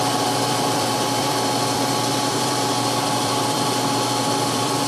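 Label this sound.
metal lathe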